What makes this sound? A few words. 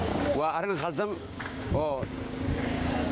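vehicle engine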